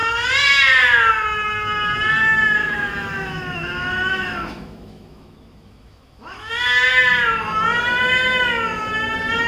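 A cat yowling at another cat in a hostile standoff: two long, wavering yowls of about five seconds each, with a short pause between.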